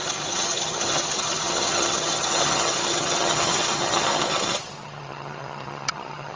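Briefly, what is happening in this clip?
MIG welder arc crackling steadily as a bead is laid on steel tubing, in two runs.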